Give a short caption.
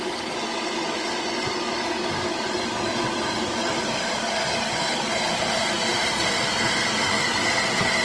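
Southern Railway S15-class steam locomotive No. 847 moving slowly.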